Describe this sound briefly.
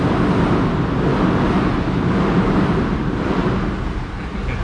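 A train crossing the railway viaduct overhead.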